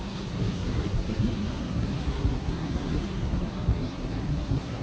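Strong wind buffeting the microphone in low, uneven gusts over the steady rush of surf breaking on the beach.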